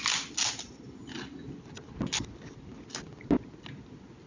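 A puffed rice cake being bitten and chewed, a series of dry crunches: a few close together at first, then single ones spread out.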